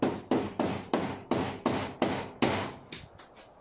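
A rapid series of hard knocks or bangs, about five a second, that stops about three seconds in. These are the unexplained noises that the guard takes for something paranormal.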